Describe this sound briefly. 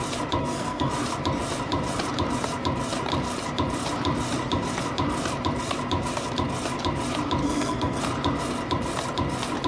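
CNC spring coiling machine running, coiling and cutting 0.6 mm wire compression springs at a rated 120 a minute: a quick, even clicking over a steady motor hum with a few held tones.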